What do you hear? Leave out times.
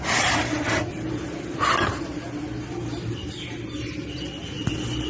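Crockery being handled on a table.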